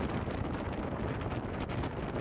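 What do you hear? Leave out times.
Wind buffeting the microphone of a camera on a follow car at speed, over the steady low rumble of the car running down the road.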